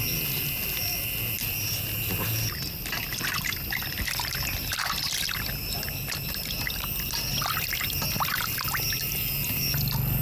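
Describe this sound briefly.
Bell peppers and okra being washed by hand in a steel basin of water: splashing, trickling and dripping in short spells.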